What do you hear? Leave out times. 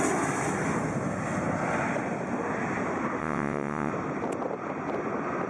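Boeing 737-800 jet at takeoff thrust on its takeoff roll, lift-off and climb-out.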